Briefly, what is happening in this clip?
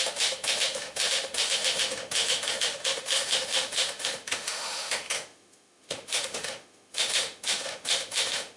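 1954 Smith-Corona Super manual portable typewriter being typed on.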